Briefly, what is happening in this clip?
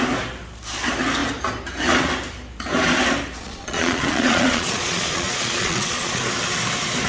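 Steel slats of a plasma table's water tray scraping as they are lifted out, irregular rasping with short pauses.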